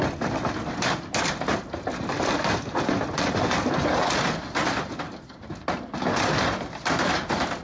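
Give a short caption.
Cattle mooing as they come off a livestock lorry.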